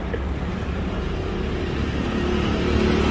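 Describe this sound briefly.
Street traffic.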